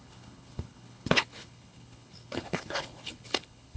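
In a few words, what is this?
slime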